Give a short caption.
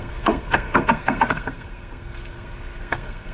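Metal rigging hardware on a JBL VTX A8 base plate clinking and clacking as the angle plate and quick-release pin are handled.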